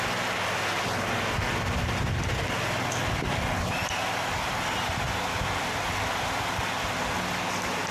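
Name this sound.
background noise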